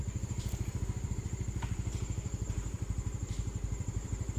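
An engine idling with an even, rapid putter, plus a faint steady high whine.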